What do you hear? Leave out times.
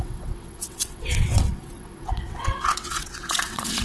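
A sticker seal being peeled and torn off a clear plastic surprise egg, with scratchy tearing and crinkling. There are a few sharp clicks from the plastic shell as it is handled and pulled open.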